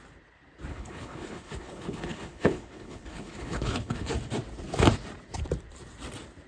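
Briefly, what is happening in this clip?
Hands handling a baby playpen's fabric, mesh and frame.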